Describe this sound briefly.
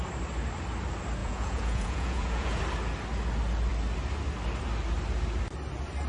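Outdoor wind and traffic noise: a steady low rumble of wind buffeting the microphone under a wash of street traffic.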